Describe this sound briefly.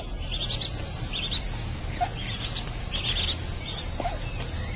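Mallard ducklings peeping.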